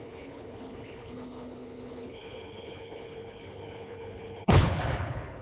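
An FDM 3D printer's stepper motors whining steadily as it prints PLA, their tones shifting in pitch now and then as the head moves. About four and a half seconds in, a sudden loud bang from a black powder cannon cuts in and dies away over about a second.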